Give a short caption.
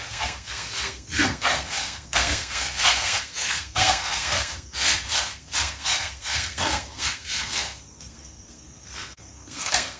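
A hand rubbing spice paste onto sardines on a steel plate.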